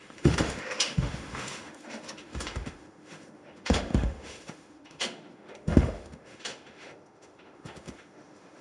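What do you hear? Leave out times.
Scattered knocks, clanks and rattles as a metal sawmill trailer is hand-rolled off wooden ramps onto snow.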